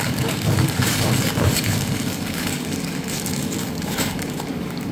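Small kitchen scissors snipping, with light crackly handling and crinkling noises and a couple of sharper snaps about a second in and just before two seconds.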